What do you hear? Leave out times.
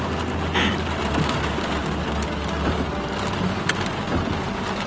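Heavy rain pelting a moving car, heard from inside the cabin, with the car's engine and tyres on the flooded road underneath.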